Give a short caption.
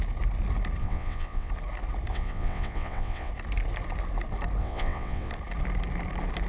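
A moving vehicle's tyres roll over a dirt and gravel track: a steady low rumble and gravel crunch, scattered small clicks and rattles, and a steady whine.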